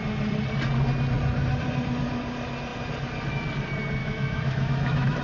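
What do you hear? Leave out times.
A fishing boat's engine running steadily, its low note constant over a wash of noise, with a faint high whine that wavers a little in pitch.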